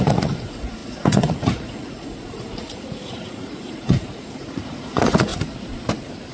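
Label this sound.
knocks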